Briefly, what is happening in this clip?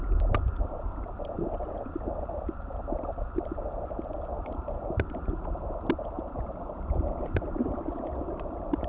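Underwater sound picked up by a snorkeler's camera.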